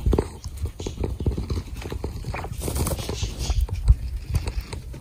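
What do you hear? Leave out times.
Quails pecking and scratching in soil and bark mulch: irregular soft taps and rustles over a low rumble.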